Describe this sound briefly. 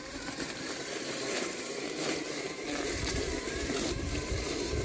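LandXcape LX790 robotic lawn mower running through tall wet grass: a low, steady hum from its brushless blade motor as it cuts, with scattered crackling clicks.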